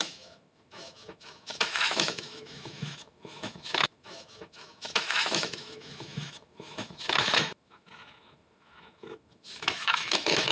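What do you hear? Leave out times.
A sheet of paper rustling and crinkling as it is handled, in short separate bursts with quiet gaps between.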